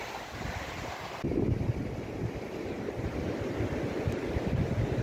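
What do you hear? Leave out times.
Wind buffeting the microphone on an open beach, with ocean surf rushing steadily underneath.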